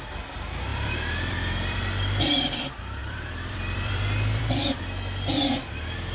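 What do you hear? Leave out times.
A Flyer transit bus's Detroit Diesel Series 50G natural-gas engine running with a deep steady rumble.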